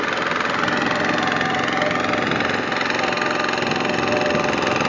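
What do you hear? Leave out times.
Kubota two-wheel walking tractor's single-cylinder diesel engine running under load as it hauls a loaded trailer through deep mud. The engine speed drifts up and down slightly.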